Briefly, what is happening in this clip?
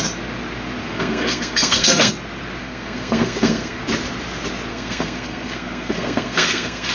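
Irregular clanks, knocks and scrapes of hand tools and metal parts being worked on in a truck's engine bay, in clusters.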